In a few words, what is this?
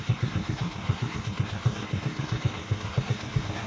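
motorcycle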